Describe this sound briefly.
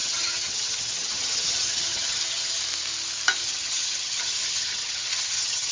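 Chicken pieces frying in bacon grease on a Blackstone flat-top griddle: a steady sizzling hiss.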